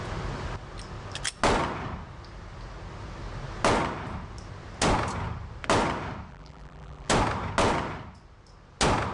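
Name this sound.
pistol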